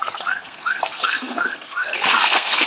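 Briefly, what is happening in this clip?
Water splashing and sloshing in surges as a plastic gold pan loaded with mud and sand is swirled and shaken in a shallow stream, washing the lighter material off.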